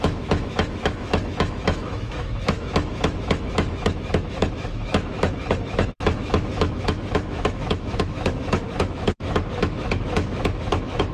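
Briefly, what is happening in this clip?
Power hammer pounding a red-hot steel chef's knife blank on its die in rapid, evenly spaced blows, over the steady hum of the running machine.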